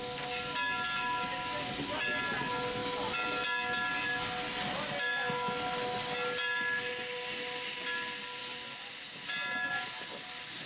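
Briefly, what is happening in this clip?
CNJ 113, a steam 0-6-0 switcher, moving slowly in reverse with steam hissing steadily from its open cylinder cocks. A pitched whine comes and goes in short pulses over the hiss.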